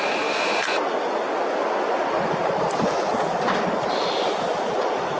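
Steady outdoor background noise, an even hiss with no clear source, broken by one sharp click about a second in and two faint ticks a few seconds later.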